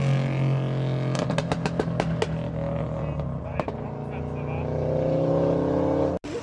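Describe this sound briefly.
Car engine running steadily.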